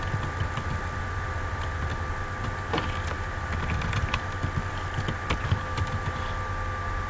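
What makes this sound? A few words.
computer keyboard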